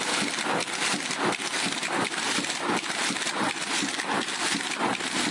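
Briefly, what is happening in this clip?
Rotary die cutter running and cutting corrugated cardboard sheets, a fast, regular clatter of sharp strikes over steady machine noise, with the cardboard crackling as the cut sheets are pulled apart.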